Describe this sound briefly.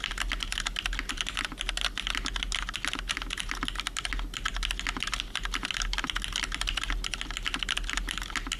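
Fast, continuous typing on a custom mechanical keyboard built with lubed Cherry Retooled Black linear switches on an aluminium plate, with NCR dye-sub keycaps.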